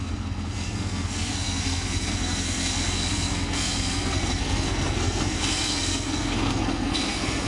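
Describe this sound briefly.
A locomotive-hauled intercity passenger train of 25Z coaches passing close at speed.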